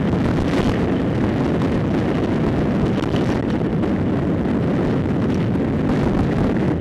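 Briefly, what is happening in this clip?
Loud, steady wind buffeting on the microphone of a camera riding along a street, mixed with road rumble.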